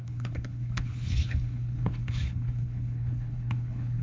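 Computer keyboard keystrokes: a quick run of key clicks at the start, then a few separate clicks and two short bursts of hiss, over a steady low hum.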